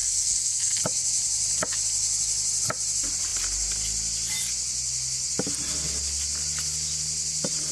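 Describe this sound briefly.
A steady, high-pitched chorus of insects.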